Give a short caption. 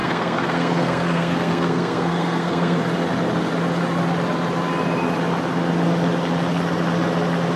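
Military helicopter hovering low, its rotor and turbine running in a steady, loud drone over a constant low hum.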